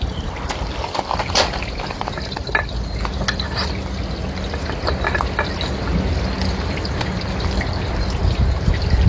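A dog sniffing and nudging tennis balls around a metal muffin tin, with scattered clicks and knocks as the balls and its muzzle hit the tin, over a steady low rumble.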